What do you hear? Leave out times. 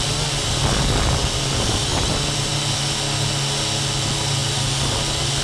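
Syma X8C quadcopter's four motors and propellers running in flight, heard up close from the camera mounted on the drone: a loud steady buzzing hum with whining tones that drift up and down a little as the motor speed changes, over a steady hiss.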